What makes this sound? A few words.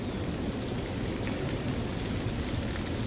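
noise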